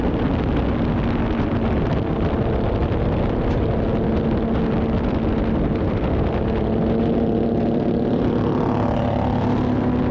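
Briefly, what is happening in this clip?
Motorcycle engine running at cruising speed, heard from the bike itself over a steady rush of wind and road noise.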